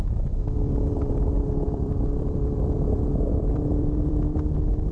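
Honda CBX750 cafe racer's four-cylinder engine running at a steady road speed, heard from the rider's seat under heavy wind rumble on the microphone. The engine note drops away briefly at the start and comes back about half a second in.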